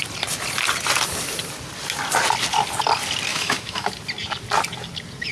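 A dog sniffing and snuffling close to the ground as it waits to be fed, with scattered short clicks and rustles of plastic plates and a plastic bag being handled beside it.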